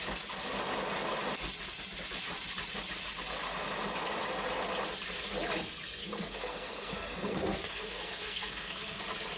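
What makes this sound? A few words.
kitchen faucet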